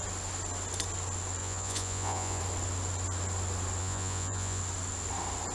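Steady high-pitched insect chorus in tropical garden foliage, over a low steady hum, with a couple of faint clicks about a second and two seconds in.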